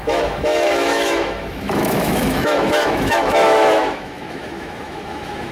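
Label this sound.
freight train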